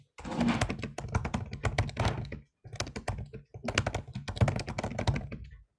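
Typing on a computer keyboard: fast keystrokes in several runs broken by short pauses.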